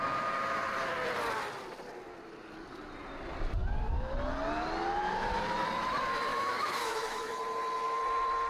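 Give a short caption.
Electric motor of a converted 1993 Kawasaki KX250 dirt bike (QS138 3 kW motor) whining under throttle.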